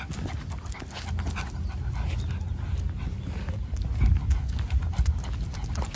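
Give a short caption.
A Shih Tzu panting as it walks, its paws ticking lightly and repeatedly on an asphalt path, over a steady low rumble.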